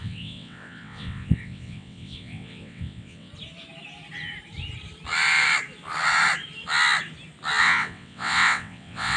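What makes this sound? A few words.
crow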